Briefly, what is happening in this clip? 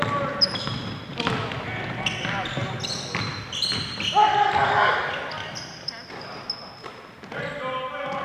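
Live basketball play: the ball bouncing on a hardwood floor, brief high squeaks of sneakers, and players' and spectators' voices calling out throughout.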